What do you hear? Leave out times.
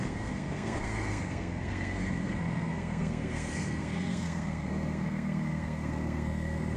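Kawasaki KX250F's single-cylinder four-stroke engine under hard riding, revving up and dropping back again and again as the rider works the throttle and gears on a dirt track.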